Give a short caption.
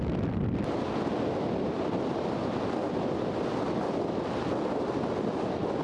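Wind buffeting the microphone: a steady, dense rumbling noise.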